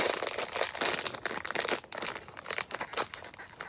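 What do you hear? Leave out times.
Crinkly plastic snack wrapper being torn open and peeled off a small packaged cupcake.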